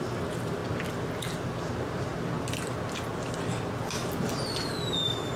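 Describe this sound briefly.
Fried chicken being torn apart by hand and eaten: scattered sharp clicks and wet smacks of pulling meat and chewing. They sit over the steady hum of a room air conditioner.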